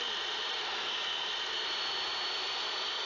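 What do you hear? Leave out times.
Miter saw motor running at full speed, a loud steady high-pitched whine, as its spinning blade is brought down toward a bamboo pole.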